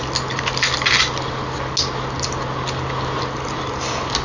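Close-up eating sounds: a few small clicks of chopsticks picking at a steamed boxfish, mostly in the first second or so, with soft squishy sounds of flesh being pulled apart, over a low steady hum.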